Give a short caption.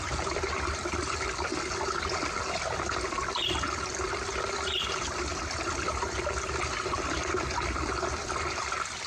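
Small woodland stream trickling steadily over rocks.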